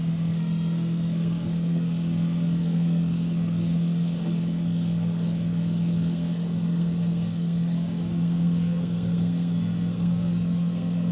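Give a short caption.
Mercury FourStroke outboard motor running steadily at speed while towing, its drone holding one pitch.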